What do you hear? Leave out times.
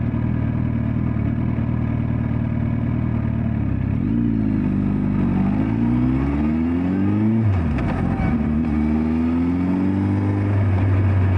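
Suzuki Hayabusa GSX1300R inline-four engine running steadily while cruising.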